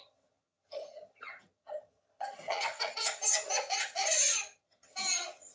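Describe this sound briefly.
Toddler laughing hard in bursts.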